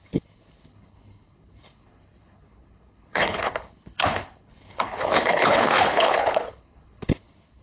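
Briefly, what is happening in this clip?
Hard plastic toy capsules handled over a plastic basket: faint ticks.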